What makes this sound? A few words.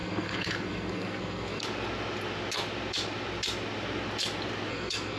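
clicks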